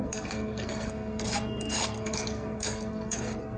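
Metal spoon scraping and pressing soaked tamarind pulp through a stainless-steel mesh sieve, in repeated irregular strokes about two a second. A steady low hum runs underneath.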